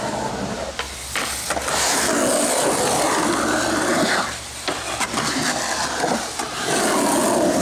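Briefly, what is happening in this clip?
Skateboard wheels rolling on a concrete bowl, the rolling noise swelling and fading over several passes as the board carves up and down the transitions. A few sharp clacks of the board break in between.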